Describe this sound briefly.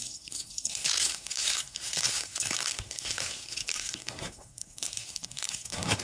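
Blocks of gym chalk (magnesium carbonate) crushed and crumbled by hand in a tub of broken chalk.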